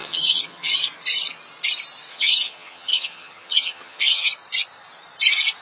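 American robin chirping in a run of short, evenly repeated chirps, about two a second.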